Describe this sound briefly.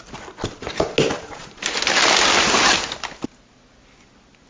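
Cardboard shipping box and its packing material being handled: scattered rustles and knocks.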